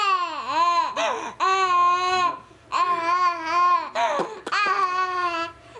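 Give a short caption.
Baby cooing and squealing happily: a string of high-pitched, drawn-out vocal sounds with short breaks between them.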